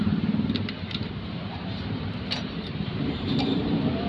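A motor vehicle engine runs steadily in the background, with a few light metallic clicks as the socket, pin and C-clamp are handled against the connecting rod.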